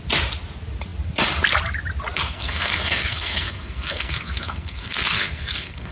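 Shallow stream water splashing and sloshing in several short bursts as a person wades and works in it, mixed with the rustle of leafy branches being laid over a bamboo fish trap.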